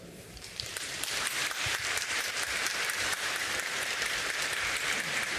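Audience applauding, a dense clapping that starts about a second in.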